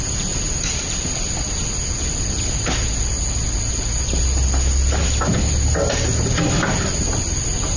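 Steady high-pitched insect drone, with a few scattered knocks and rustles and a low rumble in the middle.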